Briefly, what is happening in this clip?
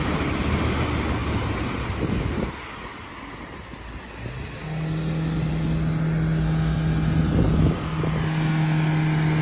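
Motor vehicle engine running and revving under load, easing off and picking up again, with a few sharp knocks.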